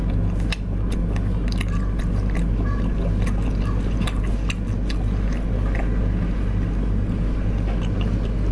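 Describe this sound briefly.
Close-up eating sounds of sea snails in sauce being sucked from their shells and chewed: many sharp wet clicks and smacks, over a steady low hum.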